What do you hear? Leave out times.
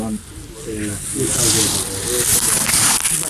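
Muffled, indistinct voices mixed with rustling, scraping handling noise and bursts of hiss, as from a covered or pocketed phone microphone rubbing against fabric or fingers.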